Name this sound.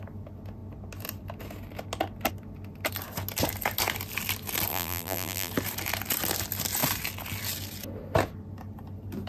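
plastic wrap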